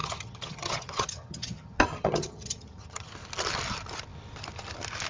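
Hot aluminium foil packet, fresh off the grill, being pulled open by hand and with metal tongs, the foil crinkling irregularly, with a sharp click about two seconds in.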